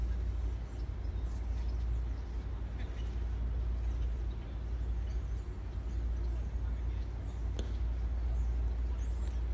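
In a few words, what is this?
ambience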